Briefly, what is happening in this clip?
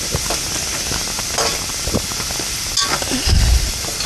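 A metal slotted spoon stirring onions frying in oil in an aluminium pot: scattered clinks and scrapes against the pot over a faint steady sizzle, with a few dull thumps.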